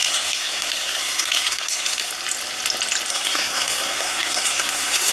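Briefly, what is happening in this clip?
Batter-coated basa fish pieces frying in hot oil in a pan: a steady crackling sizzle that grows denser as more pieces go into the oil.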